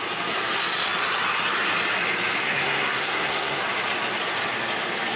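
Model railway train running along the track close by, a steady rattling whirr that grows louder about a second in and then slowly fades as it passes.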